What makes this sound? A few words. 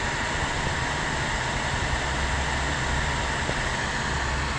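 laptop fan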